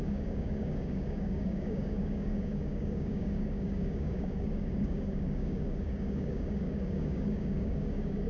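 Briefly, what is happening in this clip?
Boeing 787 cabin noise while taxiing: the engines' steady, even hum heard from inside the cabin by the window, with a constant low drone and a faint steady tone above it.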